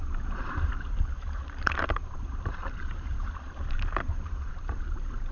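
Kayak paddle blades dipping and splashing, a few strokes with the strongest about two seconds in and again around four seconds, over a steady low rumble of wind on the microphone.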